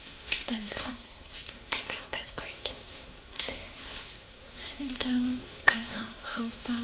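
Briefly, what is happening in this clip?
Long acrylic fingernails scratching and tapping on a fishnet mesh t-shirt: a run of short, irregular scratchy strokes, with soft whispering.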